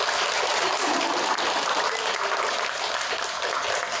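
A roomful of seated people applauding with hand claps, starting suddenly and fading out after about four seconds.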